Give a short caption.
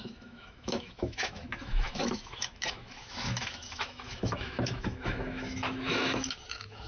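Small wooden parts and metal hardware (a bolt, washers, a nut) clicking, knocking and clinking as they are handled, fitted together and set down on a workbench.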